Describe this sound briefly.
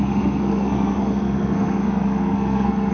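Diesel engine of a SANY motor grader running while it grades the gravel road base.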